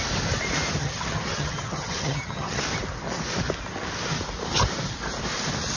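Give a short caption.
Footsteps swishing through tall meadow grass at a steady walking pace.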